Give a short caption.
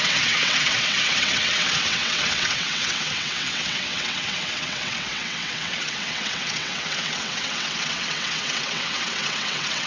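KATO N-gauge 117 series model train running on the layout's track: a steady hiss of small metal wheels on rail and the motor.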